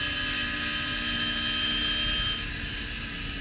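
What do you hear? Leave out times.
Onboard sound of a Radical SR3 race car's engine running at high revs under wind rush, from two laps played together.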